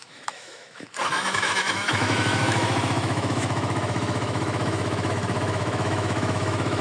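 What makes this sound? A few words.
motorcycle engine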